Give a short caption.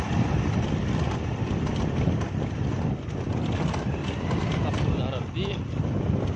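A vehicle running along a rough dirt road, with wind rumbling on the phone's microphone.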